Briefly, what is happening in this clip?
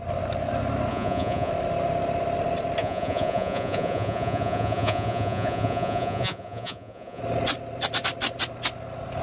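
Pneumatic impact wrench driving the threaded rods of a coil-spring compressor on a car's front strut, in several short bursts of rapid hammering.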